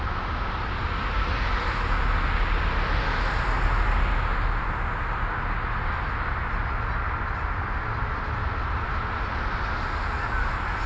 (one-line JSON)
{"title": "Fairfax, Fair Oaks Mall, Ducks and road traffic", "date": "2011-11-02 19:00:00", "description": "USA, Virginia, road traffic, cars, ducks, binaural", "latitude": "38.86", "longitude": "-77.35", "altitude": "124", "timezone": "America/New_York"}